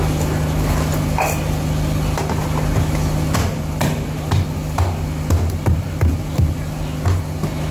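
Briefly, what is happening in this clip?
A steady low hum.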